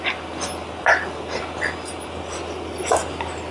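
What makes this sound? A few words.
puppy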